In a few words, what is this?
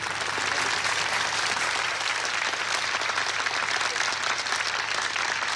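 crowd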